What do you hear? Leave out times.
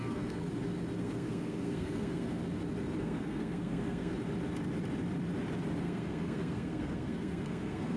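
Steady in-cabin noise of a Boeing 737-700 in descent, heard from a window seat by the wing: the CFM56-7B engines and the airflow over the fuselage, an even rush with a low steady hum.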